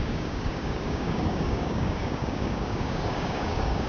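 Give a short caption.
Surf breaking and washing up the beach around the feet, with strong wind buffeting the microphone as a steady low rumble.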